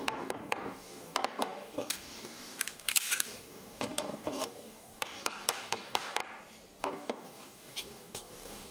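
Small hammer tapping tacks through linen canvas into a wooden stretcher bar, an irregular run of sharp light knocks, mixed with the clatter of the frame and tools being handled.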